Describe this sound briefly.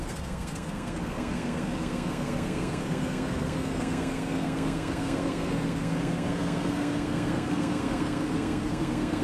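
A bus engine and its road noise, heard from inside the cabin as the bus drives fast.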